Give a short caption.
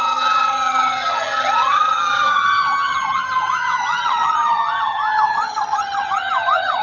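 Several fire engine and emergency vehicle sirens sounding at once.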